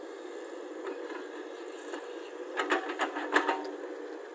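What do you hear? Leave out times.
Caterpillar excavator's diesel engine running steadily.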